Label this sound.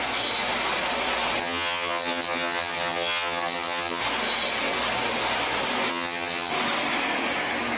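table saw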